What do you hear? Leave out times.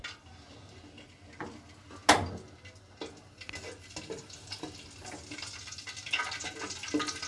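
Whole garam masala spices (bay leaf, cardamom pods) sizzling and crackling in hot oil in a metal pot.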